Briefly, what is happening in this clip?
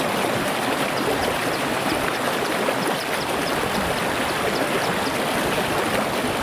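A small, clear, rocky stream at low flow, running over stones with a steady babble of water.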